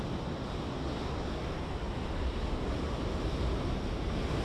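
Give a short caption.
Ocean surf breaking and washing on the shore, swelling and easing, with wind buffeting the microphone.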